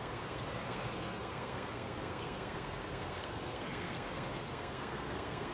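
Hummingbird giving two quick runs of high, thin chip notes, four or five chips each, about a second in and again about four seconds in.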